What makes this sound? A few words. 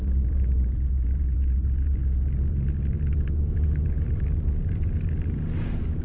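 car engine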